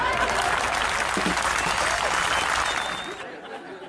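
Audience applause with crowd voices mixed in, a dense patter of clapping that fades away over the last second or so.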